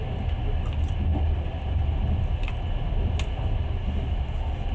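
Passenger train running along the track, heard from inside the carriage: a steady low rumble, with two sharp clicks about two and a half and three and a half seconds in.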